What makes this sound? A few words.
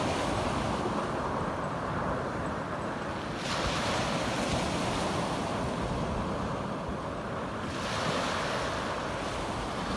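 ocean waves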